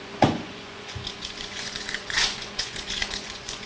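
Foil-plastic wrapper of a Topps Chrome trading card pack crinkling and crackling as it is handled and torn open, after a single soft thump about half a second in.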